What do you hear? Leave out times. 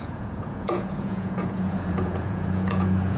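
Hand screwdriver turning screws into the plastic top cover of an Echo PB-265LN leaf blower.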